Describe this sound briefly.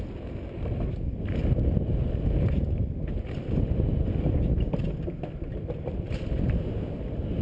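Downhill mountain bike running fast over a dirt trail, heard through a GoPro: a heavy rumble of wind buffeting and tyres on dirt, with the bike knocking and rattling over bumps.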